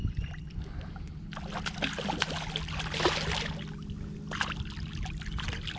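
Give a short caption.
A hooked grouper splashing and thrashing at the surface beside a kayak, with repeated sharp splashes and knocks. Under it runs the steady low hum of an electric trolling motor.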